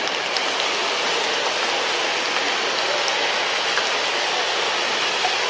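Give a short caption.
Steady hiss of light rain on forest foliage, with a few faint scattered drips.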